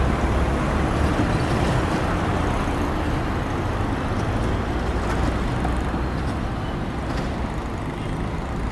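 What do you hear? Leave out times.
Road traffic at a city intersection: cars and buses passing with engines running and tyre noise.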